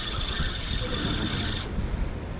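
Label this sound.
fishing reel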